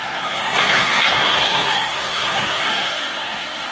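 Electric drill running a cobalt bit into a steel bolt, a steady mechanical noise that grows louder and harsher from about half a second in for about a second as the bit cuts.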